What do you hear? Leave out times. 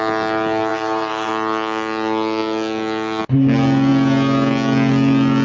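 Long, deep ship's whistle blasts from the SS Norway, the former SS France, each a steady chord with many overtones.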